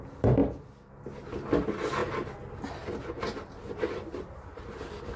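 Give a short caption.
White plastic ice cube tray handled and scrubbed with a scouring sponge in a stainless steel sink.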